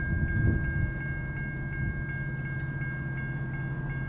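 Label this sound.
train horn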